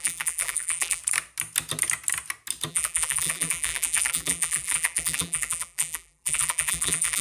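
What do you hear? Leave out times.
Fast typing on a Fuhlen M87S tenkeyless mechanical keyboard with Huano Blue clicky switches and PBT pudding keycaps.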